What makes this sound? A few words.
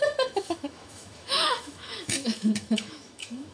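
laughter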